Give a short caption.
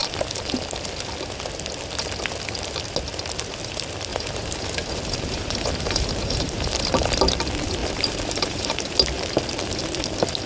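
Steady rain hissing.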